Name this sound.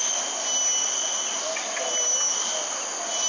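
insect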